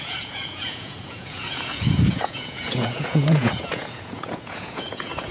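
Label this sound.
birds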